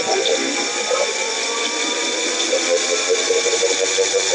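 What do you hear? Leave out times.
Air-core motor generator spinning up: a whine made of several tones that rise steadily in pitch and grow louder as the rotor gathers speed.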